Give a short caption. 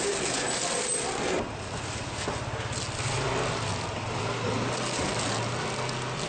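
Street background noise: a steady low hum with faint scattered clicks.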